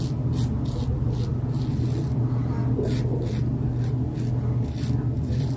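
Mühle R41 open-comb double-edge safety razor scraping through lathered stubble on the neck in short strokes, roughly two rasps a second. A steady low hum runs underneath.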